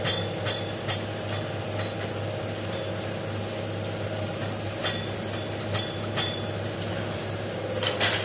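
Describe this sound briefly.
Scattered metallic clinks and knocks of hand tools working on a car's underside.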